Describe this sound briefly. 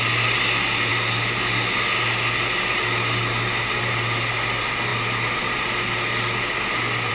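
Steady rush of air in a paint spray booth, from the booth's ventilation and the spray gun laying paint on the car body, with a low hum underneath that wavers on and off.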